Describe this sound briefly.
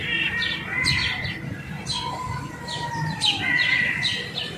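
Small songbirds chirping and twittering.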